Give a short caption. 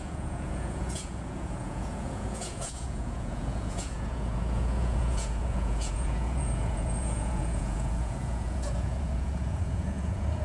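Hino tanker trucks' diesel engines running as they pass slowly one after another.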